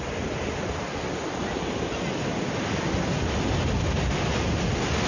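Breaking sea surf rushing and washing in the shallows, a continuous noisy roar of water and foam. It grows louder with a deeper rumble about three and a half seconds in, as a wave breaks close by.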